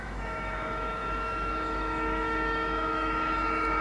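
Indian Railways ALCO diesel locomotive's horn sounding one long, steady multi-tone blast as the train approaches, starting about half a second in, over a low rumble.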